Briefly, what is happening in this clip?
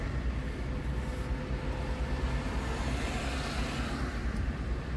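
A car driving at highway speed: a steady low rumble of road and engine noise.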